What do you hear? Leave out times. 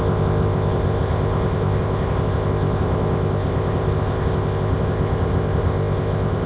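Diamond DA40 light aircraft's piston engine and propeller running steadily in flight at a constant pitch, heard from inside the cabin.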